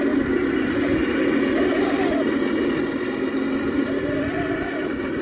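Beier USM-RC-2 sound module in an RC scale MAN KAT1 truck playing a simulated diesel engine through its small speaker. It runs steadily, with slight rises in revs about one and a half seconds in and again about four and a half seconds in as the truck is driven.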